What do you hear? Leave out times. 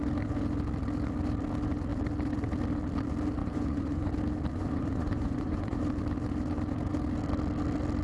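Motorcycle cruising steadily at highway speed: a constant engine drone mixed with wind and road noise on the mounted camera.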